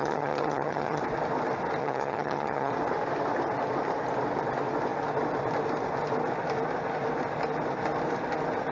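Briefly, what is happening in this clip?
Drum of a hand-turned, non-electric portable washing machine spinning steadily in one direction, with the wet shirts and water churning inside, to spin the water out of the wash.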